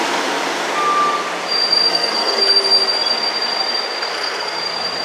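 NJ Transit passenger train rolling past along the platform, a steady rush of wheel and car noise. A thin, high, steady squeal joins about two seconds in and holds.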